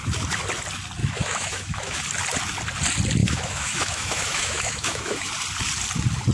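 Wind buffeting the phone's microphone in uneven low gusts, over a steady hiss of shallow sea water.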